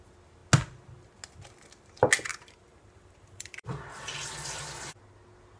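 Two sharp cracks about a second and a half apart as eggs are cracked against a glass jar, then a kitchen tap runs into the sink for just over a second and is shut off suddenly.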